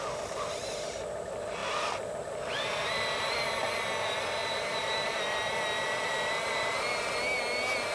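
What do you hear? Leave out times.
Small electric drive motors and gearboxes of RC construction models whining as an RC wheel loader pushes an RC dump truck through soft dirt.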